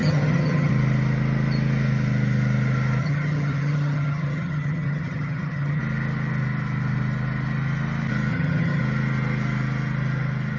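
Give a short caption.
A Toro zero-turn riding mower's engine runs steadily under load while mowing over fallen leaves.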